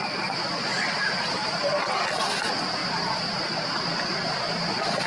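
Insects droning steadily at a high pitch, with faint chirps and, about two seconds in, a brief rustle with a couple of sharp clicks.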